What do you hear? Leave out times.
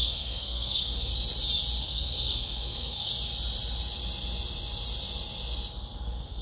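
Outdoor chorus of insects.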